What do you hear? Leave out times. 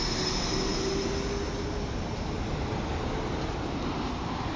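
Steady street traffic noise, a continuous rumble and hiss.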